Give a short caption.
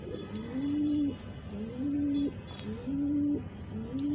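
Domestic pigeon cooing.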